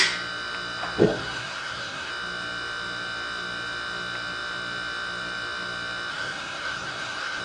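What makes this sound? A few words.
air gun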